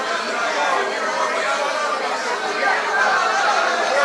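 A congregation praying aloud all at once: many voices overlapping into an unintelligible murmur, with no single voice standing out.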